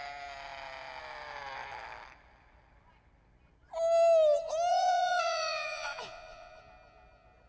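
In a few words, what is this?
rooster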